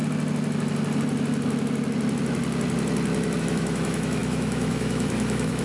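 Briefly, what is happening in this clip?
Nissan Skyline R32's RB26DETT straight-six engine idling steadily while it warms up toward running temperature.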